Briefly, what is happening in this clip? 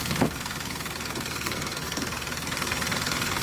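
An exposed car-type engine driving a wooden river longboat, running steadily under way, heard close up on the deck.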